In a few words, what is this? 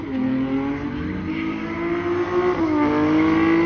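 car engine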